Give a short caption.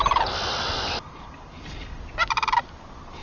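Sandhill cranes calling.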